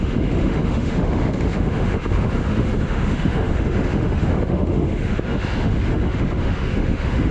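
Wind buffeting the microphone of a camera carried on a moving mountain bike: a steady, dense rumble and rush that eases slightly near the end.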